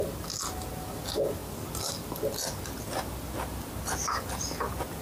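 A person eating: faint chewing with a scattering of small clicks and crunches.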